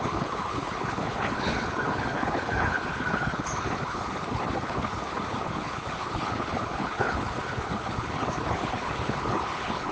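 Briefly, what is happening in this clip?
Steady road noise of a vehicle moving along a paved street, with a faint whine that wavers up and down in pitch.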